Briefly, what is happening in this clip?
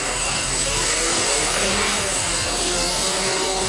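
Multirotor drone's electric motors and propellers whirring.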